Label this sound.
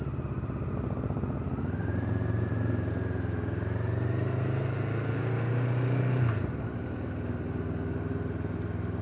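motorcycle engine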